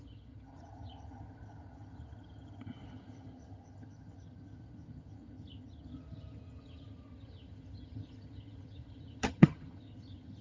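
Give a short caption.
A 50-pound homemade bow shot.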